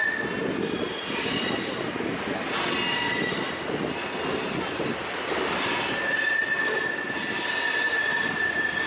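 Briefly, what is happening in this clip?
Passenger train rolling through a curve, heard from aboard: a steady rumble of wheels on rails, with several high-pitched wheel squeals coming and going.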